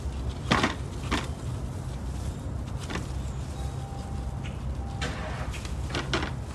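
Short, scattered scraping and rustling strokes from hand work at a car's brake rotor and caliper, over a steady low hum.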